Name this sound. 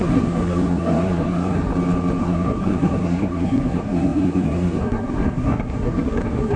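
boat engine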